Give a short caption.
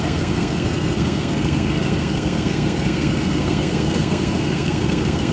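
Kubota rice combine harvester's diesel engine running steadily at an even pitch.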